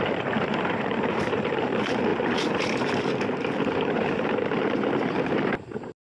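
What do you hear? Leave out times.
Plastic toy dump trucks being pulled along a dirt path, their wheels and bodies rattling and crunching over soil and dry twigs as a steady clatter full of small clicks.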